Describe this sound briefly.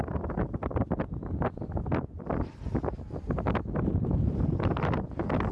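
Strong wind buffeting the microphone: a loud, rough rumble with constant uneven gusts.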